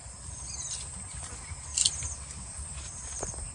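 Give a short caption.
Rural outdoor ambience.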